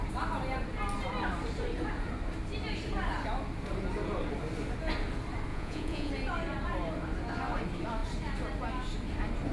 五角場, Shanghai - Fast food（KFC）
sitting in the Fast food(KFC), The crowd, Binaural recording, Zoom H6+ Soundman OKM II
Yangpu, Shanghai, China